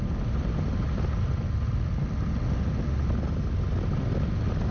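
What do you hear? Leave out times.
Single-seat turbine-powered experimental helicopter in flight, heard from inside the cockpit: a steady low drone from the rotor and engine, with a thin steady high whine over it.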